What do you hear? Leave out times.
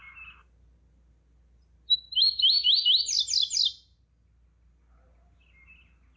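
Songs of two Brazilian songbirds in turn: a yellow-bellied seedeater and a red-cowled cardinal (galo-de-campina). Short fast trilled phrases come first.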